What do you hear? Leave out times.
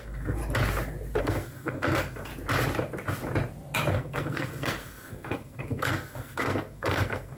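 Irregular light plastic clicks and taps as waste yarn is wrapped in front of and behind the needles of a Sentro 48-stitch knitting machine during the cast-on.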